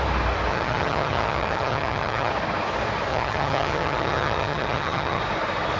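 Steady background noise, an even rushing hiss with a low rumble underneath and no distinct events.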